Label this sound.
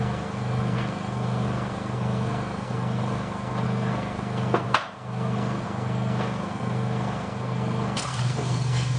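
laminating machine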